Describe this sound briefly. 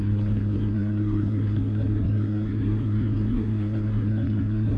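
2008 Yamaha Raider's 113-cubic-inch V-twin running steadily at an even cruising speed through its debaffled stock exhaust.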